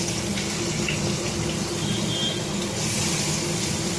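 Hot oil sizzling steadily in a kadai, with a faint pop about a second in; the sizzle gets a little louder about three seconds in.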